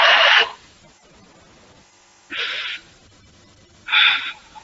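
A person breathing audibly during a yoga pose: a breathy, sigh-like breath about half a second long right at the start, a faint breath about two and a half seconds in, and another short breath near the end.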